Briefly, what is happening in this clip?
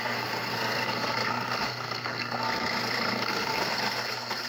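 Electric ice crusher running with ice pressed down into its blades.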